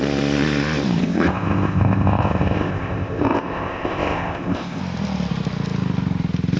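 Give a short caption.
Dirt bike engines revving as they ride a dirt track, heard in short clips cut together. First one bike's engine rises and falls in pitch with the throttle.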